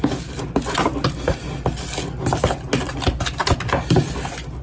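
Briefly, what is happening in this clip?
A spoon stirring a thick powdered-sugar and lemon-juice glaze in a plastic bowl. It makes irregular clicks, taps and scrapes against the bowl.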